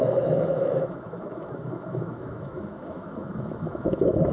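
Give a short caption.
Scuba diver breathing through a regulator underwater.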